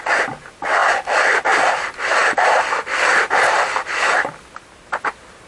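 Shark-fin antenna housing rubbed back and forth by hand on sandpaper, a rasping scrape at about two strokes a second. The strokes stop for about a second near the end, leaving a few light taps.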